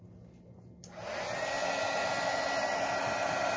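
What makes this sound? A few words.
heat gun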